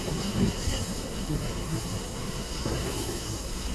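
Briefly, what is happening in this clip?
Inside a KiHa E120 diesel railcar under way: a steady rumble of wheels on rail with a few sharp clicks.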